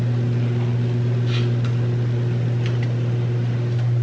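A steady low electrical hum, unchanged throughout, with a couple of faint light ticks about one and a half seconds in.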